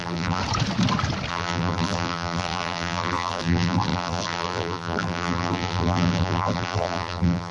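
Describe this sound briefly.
Wet fishing net being hauled in by hand over a small boat's side: irregular splashing and dripping water with the net rustling and knocking against the hull.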